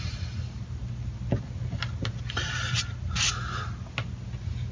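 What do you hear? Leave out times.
Snap-off utility knife blade making short, small cuts through leather on a cutting mat: faint scratchy scraping strokes and small clicks at irregular moments, over a steady low hum.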